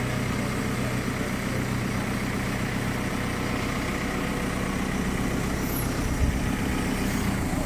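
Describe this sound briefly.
JCB telehandler's diesel engine running steadily.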